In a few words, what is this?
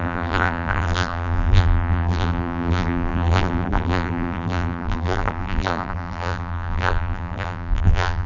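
footsteps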